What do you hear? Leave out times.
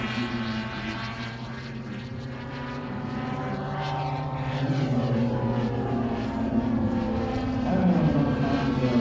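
The twin ZG 45 two-stroke petrol engines of a large-scale RC Dornier Do 335 model passing overhead.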